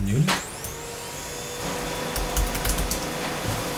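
Keys clicking on a computer keyboard as code is typed, in irregular strokes. A faint steady hum runs underneath.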